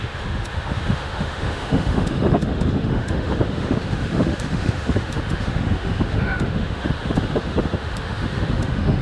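Wind buffeting the microphone in a heavy, uneven low rumble, with sea surf breaking on the shore beneath it.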